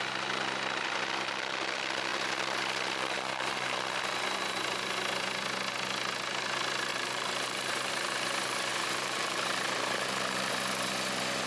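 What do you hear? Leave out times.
Westland Wasp helicopter coming in to land and hovering low: the steady beat of its rotor with the high whine of its Rolls-Royce Nimbus turboshaft, growing gradually louder as it nears.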